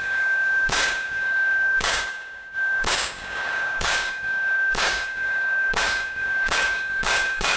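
Smith & Wesson M&P 22 Compact pistol firing .22 LR at a hanging steel plate: ten shots, about one a second, then three in quicker succession near the end. Each hit clangs on the steel, which keeps ringing with one steady tone between shots.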